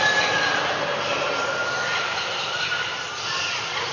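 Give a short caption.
Forest ambience: a steady high hiss with scattered short high-pitched calls and a few sharp clicks.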